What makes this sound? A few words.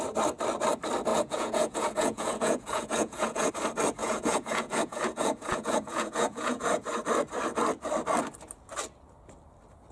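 handsaw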